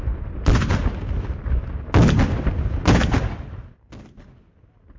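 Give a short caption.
Muzzle-loading Civil War field cannons firing blank charges.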